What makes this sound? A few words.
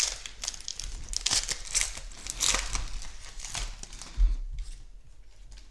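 card pack wrapper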